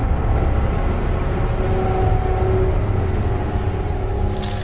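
Steady low rumble of a moving bus, heard from inside. Several steady higher tones join near the end.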